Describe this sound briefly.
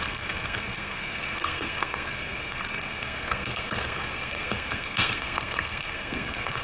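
Computer keyboard typing: faint, irregular keystrokes in scattered clusters with short pauses between them.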